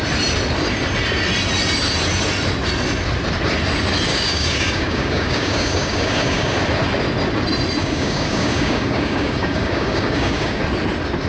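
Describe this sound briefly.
Freight train cars rolling steadily past, wheels rumbling and clattering on the rails, with high-pitched wheel squeal coming and going.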